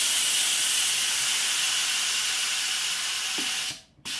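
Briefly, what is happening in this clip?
Pressurized CO2 hissing out of a FermZilla fermenter as it is vented down.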